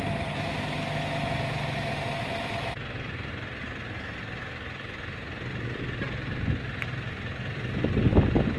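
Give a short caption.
Heavy construction machinery engines running steadily at a concrete roadworks.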